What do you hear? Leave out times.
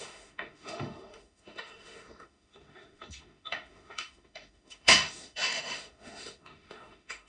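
Close-miked mukbang eating sounds: wet chewing and slurping of mutton momo dumplings and chicken soup, with spoons and forks clicking against the plates.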